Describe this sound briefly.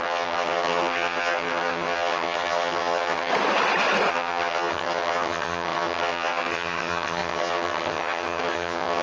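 A mountain stream running steadily.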